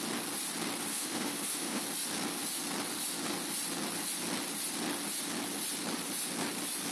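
The 1933 Burmeister & Wain diesel engine running steadily in its engine hall. It keeps an even, rapid beat over a constant mechanical hum.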